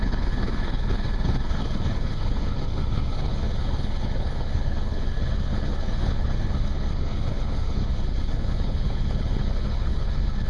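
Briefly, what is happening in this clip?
Helicopter in flight heard from inside the cabin: a loud, steady drone of rotor and engine, with a thin steady high whine over it.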